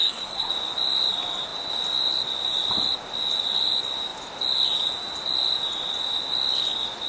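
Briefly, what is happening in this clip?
Crickets chirping in a night chorus.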